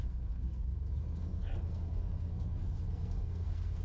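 Heard from inside the cabin of a 1968 Plymouth Satellite on the move: a steady low rumble of the engine and exhaust, mixed with road noise.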